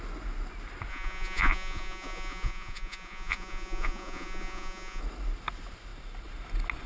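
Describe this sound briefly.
Snowboard sliding and carving down groomed, hard-packed snow: a continuous scraping hiss that swells and fades with the turns. Sharp clicks and knocks are scattered through it.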